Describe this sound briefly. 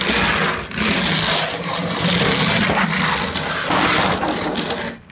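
Hasbro Transformers Robots in Disguise Bumblebee plastic toy being handled and folded from robot into car: plastic parts rubbing and sliding, with a few sharp snaps as pieces click into place.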